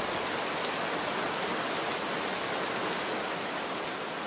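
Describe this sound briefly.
Steady rain falling, gradually fading out.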